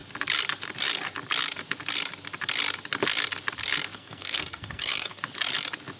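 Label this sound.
ratchet wrench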